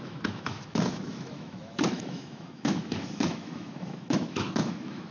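Aerial firework shells bursting over a lake: a quick, uneven string of about a dozen sharp booms, each trailing off briefly.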